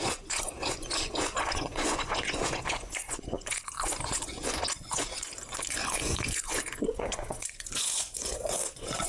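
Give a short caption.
Close-miked chewing and lip-smacking of a person eating bhatura (puffed fried bread) and chickpea curry by hand: a dense, irregular run of small wet clicks and smacks.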